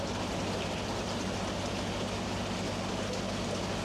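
Steady splashing patter of water falling onto a pond's surface, with a low steady hum underneath.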